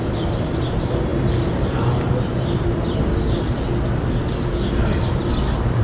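City street ambience: a steady low rumble of traffic with a faint hum, and short high chirps repeating several times a second.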